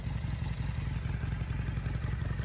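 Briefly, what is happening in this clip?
Harley-Davidson Sportster Iron 883's air-cooled 883 cc four-stroke V-twin running at idle with a steady, rapid pulsing beat.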